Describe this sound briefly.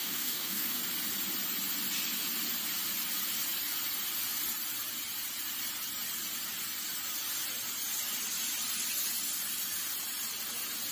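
Bodor laser tube cutting machine bevel-cutting a square steel tube: a steady hiss from the cutting head's gas jet and the cut, over a faint machine hum.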